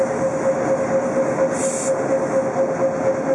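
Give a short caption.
Vintage electric tram running along street track, heard from inside the wooden car: a steady rumble and rattle with a regular pulsing beat.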